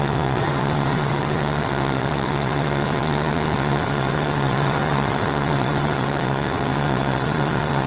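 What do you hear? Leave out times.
Semi-truck's engine running steadily, heard from inside the cab.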